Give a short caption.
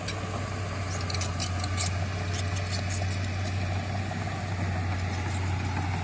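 Komatsu D31P bulldozer's diesel engine running steadily under work.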